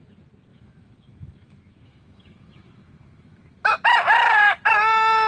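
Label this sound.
rooster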